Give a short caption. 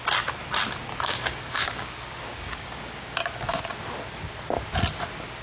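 Hand socket ratchet tightening bolts, its pawl clicking on the back-swings.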